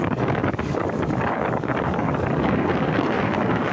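Wind buffeting the microphone of a phone filming from a moving vehicle, a steady loud rush with rapid flutter, over the vehicle's running and road noise.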